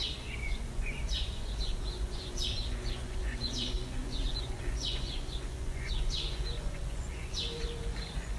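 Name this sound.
birds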